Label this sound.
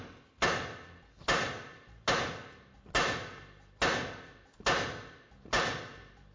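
hammer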